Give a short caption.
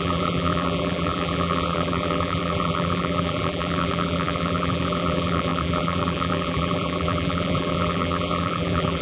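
Steady drone of a running engine or motor, even in level throughout, with a constant hum of several fixed tones.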